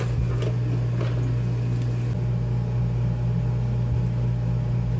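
Steady low hum throughout, with a few brief rustles and clicks in the first second and a half as a roll of thermal labels is seated in a label printer and its end fed through.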